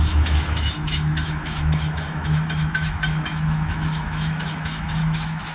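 Paintbrush bristles brushing rust-converter liquid onto a rusted metal exhaust heat shield: quick scratchy strokes, several a second, over a steady low hum.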